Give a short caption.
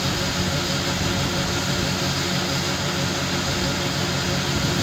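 John Deere Hydrostatic combine running steadily at unloading speed, its engine and unloading auger going together with the hiss of shelled corn pouring into a grain truck.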